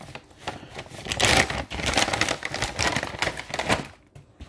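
Crinkling and rustling of plastic dog-treat packaging being handled to get a treat out, with quick clicks and handling knocks, loudest in the middle and dying down near the end.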